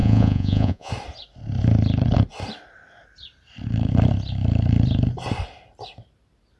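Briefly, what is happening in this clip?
English bulldog snoring in deep sleep.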